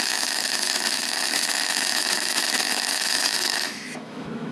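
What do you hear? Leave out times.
Gas-shielded MIG welding arc of a Deca Decastar 150E welder, running with a steady, dense crackle as a bead is laid on steel.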